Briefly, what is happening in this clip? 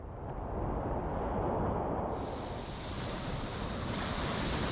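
Small sea waves breaking and washing up the shore, with wind rumbling on the microphone throughout.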